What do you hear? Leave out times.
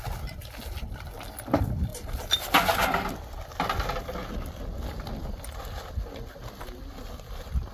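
Work sounds from hand masonry with stone blocks and cement: scattered knocks and scrapes over a steady low rumble, with a few louder bursts.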